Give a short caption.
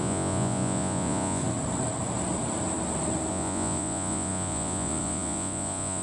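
Laden light dump truck's diesel engine pulling uphill under load: a steady, working engine note with road noise.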